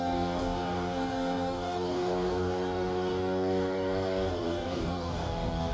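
Honda CRF150R's four-stroke single-cylinder engine running hard at steady revs while the bike is ridden. About four and a half seconds in, the engine note drops a little, wavers, then holds steady at the lower pitch.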